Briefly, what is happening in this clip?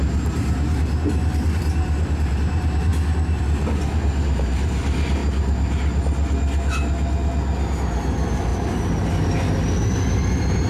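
Freight train rolling slowly.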